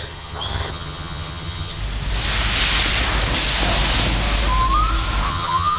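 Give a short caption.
Fabric rustling and shuffling as someone moves about inside a tent.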